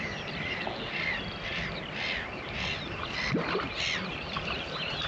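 Small birds chirping and singing in a busy chorus of short, repeated calls, with a single sharp knock about three and a half seconds in.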